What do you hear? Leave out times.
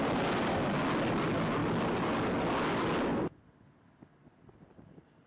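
T-45 Goshawk jet trainer's turbofan engine, rising from faint to a loud, steady jet noise as it comes in to land on the carrier deck.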